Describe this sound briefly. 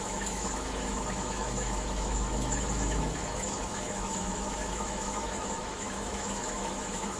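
Aquarium tank water trickling and bubbling steadily from its filter or aerator, with a steady hum underneath.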